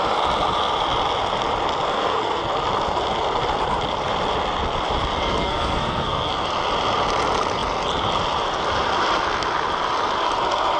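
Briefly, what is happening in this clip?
Steady rush of wind on the microphone and the rumble of a drift trike's wheels on asphalt at downhill speed, heard from the trike itself.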